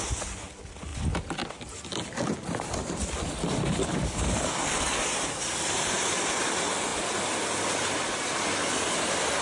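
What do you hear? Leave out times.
Footsteps crunching on snow with scattered knocks.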